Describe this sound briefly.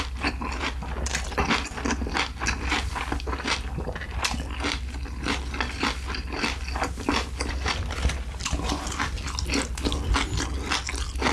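Close-miked chewing and biting of spicy stir-fried pork and lettuce wraps.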